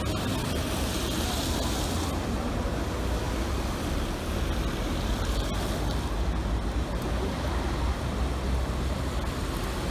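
Road traffic on a rain-soaked street: cars driving past with their tyres hissing on the wet asphalt over a steady low rumble.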